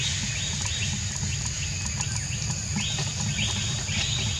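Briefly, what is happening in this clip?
Outdoor ambience: a steady high-pitched insect drone.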